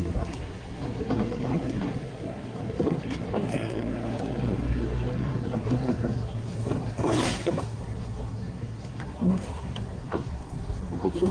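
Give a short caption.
Rowboat being rowed with wooden oars: scattered knocks and clicks of the oars in their oarlocks and their blades dipping in the water, over a steady low rumble.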